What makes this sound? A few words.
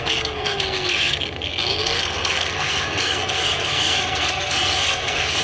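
angle grinder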